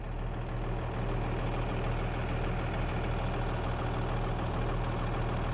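Cummins 5.9-liter inline-six turbo diesel engine idling steadily, heard with its engine cover off, a fast even clatter over a low drone.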